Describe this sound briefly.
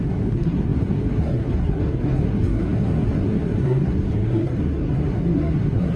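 Steady cabin rumble of a Boeing 737-800 on the ground after landing, its CFM56 engines running at low power as it taxis.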